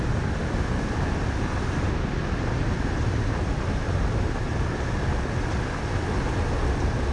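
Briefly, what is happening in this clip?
Vehicle driving steadily along a gravel road: a continuous rumble of tyres on gravel and road noise, even in level throughout.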